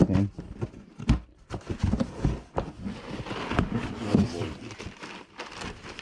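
Cardboard box being slit open with a small blade and its flaps pulled back: rustling and scraping cardboard with scattered knocks as the boxes are handled.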